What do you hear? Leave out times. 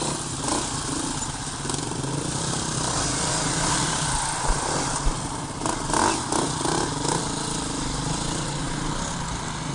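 Enduro dirt bike engine running close by, mostly at a steady low speed with some short knocks.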